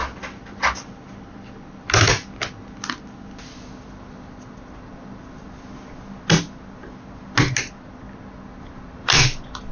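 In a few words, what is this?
magnet balls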